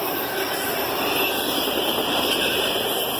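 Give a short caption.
Freight train of autorack cars rolling past close by: steady noise of steel wheels running on rail.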